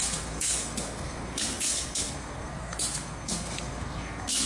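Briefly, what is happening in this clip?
Diesel locomotives rolling slowly past with a steady low engine rumble.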